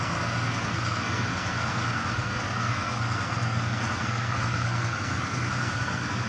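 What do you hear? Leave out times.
Engine of a pneumatic-tyred road roller running steadily as it rolls fresh asphalt, a constant low drone.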